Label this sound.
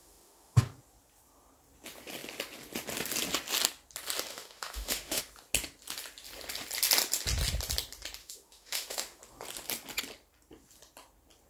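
feather scratching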